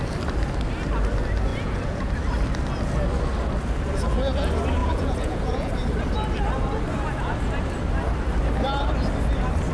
Hbf Bremen - square ambience
Bremen Hbf, main station, Sunday evening ambience on square
(Sony PCM D50, DPA4060)
Bremen, Germany, 14 September 2014